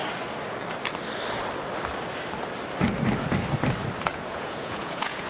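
Ice hockey game in play in an arena: a steady crowd hum with several sharp clacks of sticks and puck spread through it.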